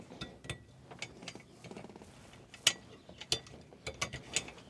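IronRidge wire clips snapped onto a solar racking rail, with PV wires pressed in and the clips clicked shut: a scattered series of small clicks and snaps, the sharpest near the middle.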